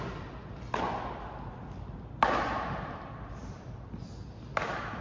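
A ball struck sharply four times in a rally, roughly a second or more apart, the third hit the loudest, each hit ringing on in a hall's echo.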